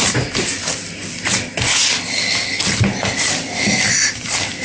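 Hands kneading a soft, wet yeast dough in a large bowl: irregular soft thumps and rubbing as the dough is pushed, folded and pressed against the bowl.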